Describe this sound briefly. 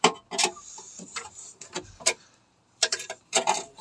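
Screwdriver prying and twisting a knockout in a sheet-steel electrical breaker box, making a series of irregular metal clicks and taps as the knockout is worked loose from its spot welds.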